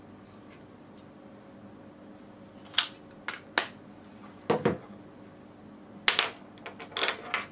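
Handling noise of wired earphones being taken out of a small hard case and unwound: a scatter of sharp clicks and short rubbing scrapes starting about two and a half seconds in, with one duller knock about four and a half seconds in.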